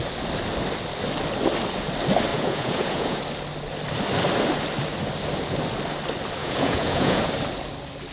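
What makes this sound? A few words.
lake waves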